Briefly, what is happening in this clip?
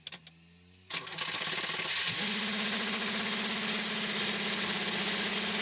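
Starter cranking the Oreca 07's Gibson V8 in long restart attempts that do not catch.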